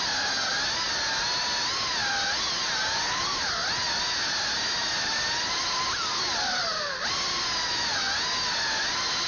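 Tiny whoop FPV drone's motors and ducted propellers whining, the pitch rising and falling constantly with the throttle. About three-quarters of the way through, the whine sinks steeply and then jumps back up.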